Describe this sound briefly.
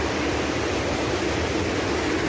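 River water rushing over a small stone weir.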